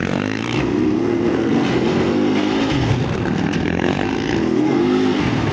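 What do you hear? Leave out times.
Yamaha YZ450F's 450 cc single-cylinder four-stroke engine being ridden hard, revving up and falling back again and again as the throttle is opened and shut.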